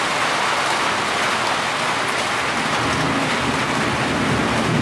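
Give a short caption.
Steady rain drumming on a corrugated roof and running off its eaves.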